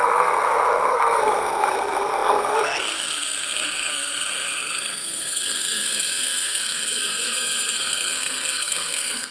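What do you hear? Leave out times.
A man's long sustained vocal cry, run through a voice effect.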